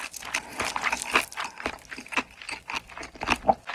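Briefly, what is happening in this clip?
Fried chicken drumstick with a crisp crust being bitten and chewed close to the microphone: dense, crackling crunches, bite after bite, with wet chewing in between.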